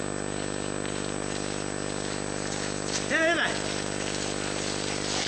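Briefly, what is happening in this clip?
Steady hum and high whine of an old camcorder recording.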